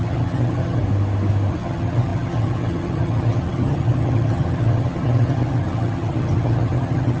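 A steady low hum running at an even level, with a faint hiss above it.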